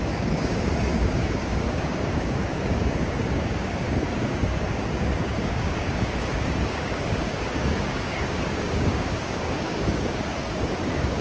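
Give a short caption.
Ocean surf washing steadily onto a sandy beach, a continuous rushing hiss with no distinct events.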